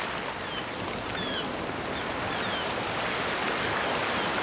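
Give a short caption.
Sea surf.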